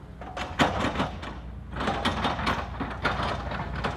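Hitachi excavator's diesel engine running steadily under two stretches of scraping and crunching as the bucket rakes soil and rocks across the ground, the second one longer.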